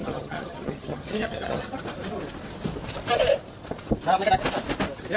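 Indistinct voices talking, with one sharp knock a little before the end.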